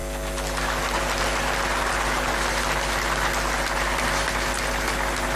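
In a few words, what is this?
applause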